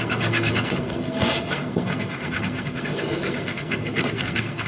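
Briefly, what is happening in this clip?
Colored pencil scratching on paper in continuous drawing strokes.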